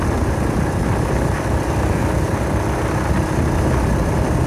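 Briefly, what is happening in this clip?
Small single-cylinder engine of a motorized-bicycle chopper running steadily under way, with wind rushing over the microphone.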